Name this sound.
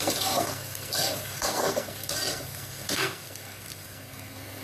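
spatula stirring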